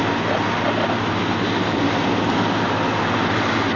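Fishing boat engine running steadily at speed, a low drone with water rushing past the hull.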